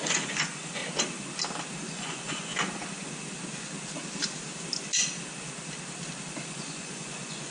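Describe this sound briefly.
A 1994 Ford F150 4x4's front hub and brake rotor being worked off the spindle: light metallic clicks and scrapes.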